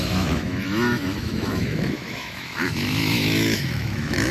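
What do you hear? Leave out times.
Dirt bike engines on a motocross track revving up and down, pitch rising and falling with the throttle and gear changes.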